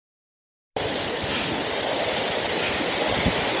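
Mountain runoff creek rushing over rocks, a steady wash of water noise that starts suddenly about a second in after dead silence.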